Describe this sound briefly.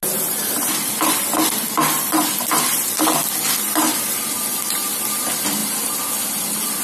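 Mustard seeds spluttering and popping in hot oil in a steel kadai, a dense run of sharp crackles. After a cut, cashew nuts frying in the oil give a louder steady sizzle, which drops to a quieter sizzle with occasional pops for the rest. A faint steady hum lies underneath the first two-thirds.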